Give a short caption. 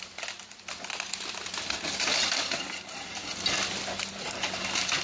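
Cat 550 harvester's engine and hydraulics running steadily while its Fabtek harvester head works a large spruce.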